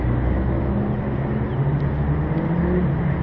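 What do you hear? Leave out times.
Kawasaki Z750's inline-four engine running at low revs as the motorcycle rolls slowly, with wind and road noise over it. The engine note grows gradually louder.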